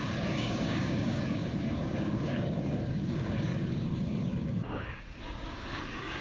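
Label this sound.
jet engine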